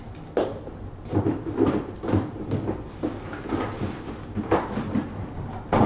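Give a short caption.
Knocks and rustles of things being handled.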